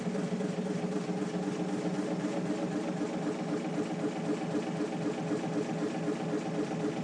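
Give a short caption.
1930 Fairbanks Morse 450 hp six-cylinder two-stroke diesel engine running steadily, with a fast, even mechanical beat.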